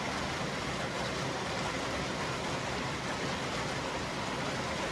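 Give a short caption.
Hail mixed with heavy rain pelting down on concrete paving and a garden: a loud, steady, dense patter of countless small hailstone and raindrop impacts.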